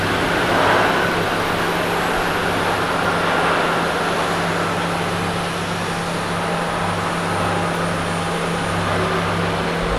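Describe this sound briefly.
Airbus A350-900 jet engines and rollout noise as the airliner decelerates on the runway after touchdown.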